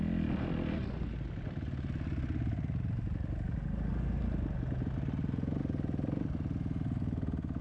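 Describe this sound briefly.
Dirt bike engine running while being ridden, its pitch rising and falling several times as the throttle is opened and closed.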